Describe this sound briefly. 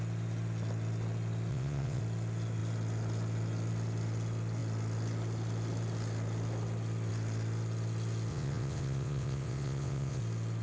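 Rice combine harvester running steadily, heard from on top of the machine: a loud, constant engine drone that does not change in pitch.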